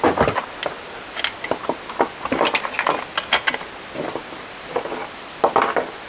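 A chainsaw's steel chain and guide bar rattling and clinking in short, irregular clicks as they are pulled off the saw.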